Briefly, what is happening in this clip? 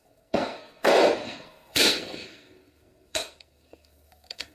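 Irregular gunshots on an outdoor firing range: many sharp reports at uneven intervals, some loud with a short echoing tail and others fainter, as if from several guns on the firing line.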